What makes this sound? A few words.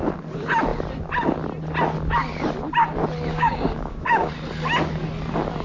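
dog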